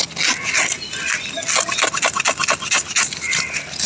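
Knife blade scraping the scales off a hybrid tilapia on gravelly ground: quick, uneven rasping strokes, one sharper stroke about a second in.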